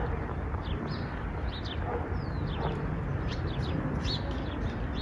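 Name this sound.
bird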